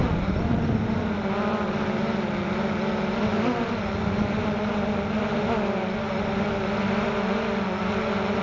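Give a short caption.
Electric motors and propellers of a small remote-controlled aircraft, heard through its onboard camera.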